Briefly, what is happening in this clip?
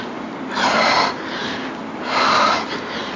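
A woman breathing hard under exertion.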